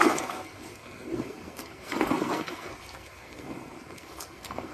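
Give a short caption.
Kayak paddle strokes splashing in river water.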